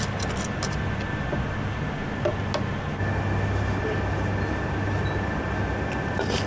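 Steady low machine hum of kitchen equipment, a little stronger about halfway through, with a few sharp clicks. The first click, just after the start, comes as steel tongs toss sauced chicken in a wire fryer basket.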